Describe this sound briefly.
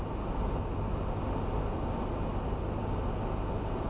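Engine and propeller of a small high-wing training aeroplane in flight, a loud steady drone heard from inside the cabin.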